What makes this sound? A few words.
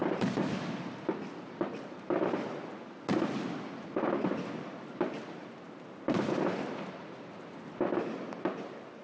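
fireworks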